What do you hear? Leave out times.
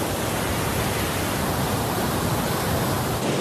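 Steady rush of a huge waterfall, a dense, even roar of falling water.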